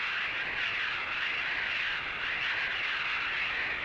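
Steady, loud rush of high-pressure air blasting from a full-scale test segment of the Avrocar's peripheral jet nozzle, a hissing roar that wavers slightly.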